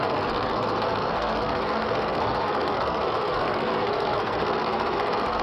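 An SWF multi-needle commercial embroidery machine running, stitching through a vest held in its hoop, with a steady, even machine noise.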